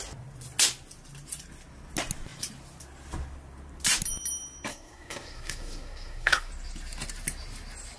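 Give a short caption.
Split firewood knocking and clattering as pieces are tossed one at a time onto a pile.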